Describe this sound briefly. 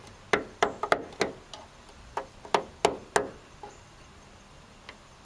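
A screwdriver tip jabbing repeatedly at the rusty steel floor of a 1990 Ford Econoline van's step, probing for metal weakened by rust.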